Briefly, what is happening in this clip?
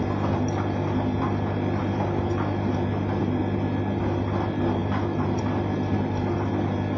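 Arçelik front-loading washing machine running its wash, the drum turning with a steady motor hum and scattered small knocks as the laundry tumbles.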